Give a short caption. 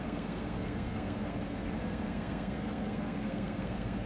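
Steady low hum of a 1993 YuMZ-T2 trolleybus's onboard machinery, heard from inside the cabin while it stands at a stop.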